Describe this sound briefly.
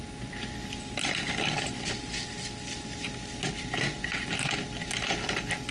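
A cat pawing and mouthing a small plastic dancing-sunflower toy.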